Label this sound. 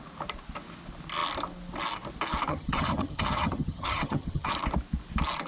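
socket ratchet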